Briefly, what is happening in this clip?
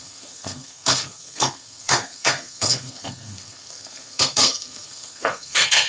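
A metal utensil stirring food in a metal wok, clinking and scraping against the pan in clusters of sharp strikes, about twenty in all. A faint steady sizzle of simmering sauce runs underneath.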